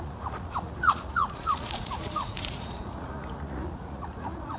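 Canine whimpering: a run of soft, short, high squeaks, each falling in pitch, about three a second, then a few fainter ones near the end.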